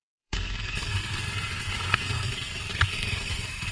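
Pit bike's small single-cylinder engine idling, with a few sharp clicks. It cuts in about half a second in.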